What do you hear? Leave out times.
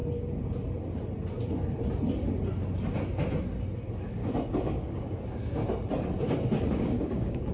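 485-series electric train heard from inside the carriage while it runs at speed: a steady rumble and low hum, with the wheels clicking over rail joints.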